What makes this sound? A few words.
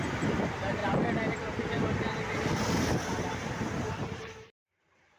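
vehicle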